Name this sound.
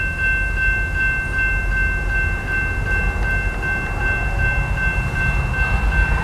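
train crossing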